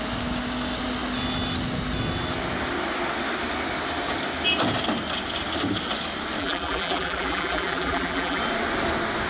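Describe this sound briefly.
Volvo EC210B excavator's diesel engine running steadily while it works.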